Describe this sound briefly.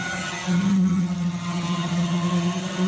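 Power sander running on a truck's painted bodywork, a steady whine that wavers up and down in pitch as it is pressed on and eased off: sanding the old paint down before repainting.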